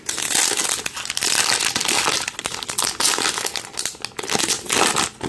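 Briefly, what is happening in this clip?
Foil wrapper of a Topps baseball card pack being torn open and crinkled by hand.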